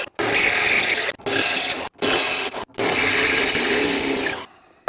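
Einhell cordless drill boring into a steel bar, run in several short bursts of about a second with brief stops between, over a steady motor whine. The drill stops near the end, with one last short burst.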